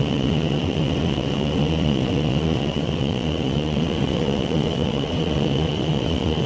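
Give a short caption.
Vertical wind tunnel for indoor skydiving running at flying speed: a loud, steady rush of air with a constant high whine over it.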